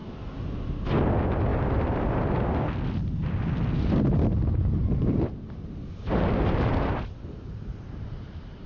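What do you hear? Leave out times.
Wind buffeting the camera microphone during a descent under a parachute canopy. It makes a constant low rumble.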